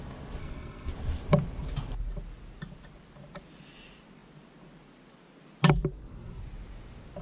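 Small steel pick clicking and scraping against a snap ring set in the aluminium case of a ZF five-speed transmission, working to pry the ring out of its groove in the fifth-gear detent bore. Sharp metallic clicks: one about one and a half seconds in, a few faint ticks, and the loudest near the six-second mark.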